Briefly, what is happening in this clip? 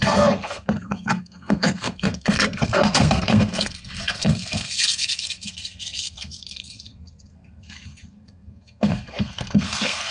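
A taped cardboard shoebox being cut and opened.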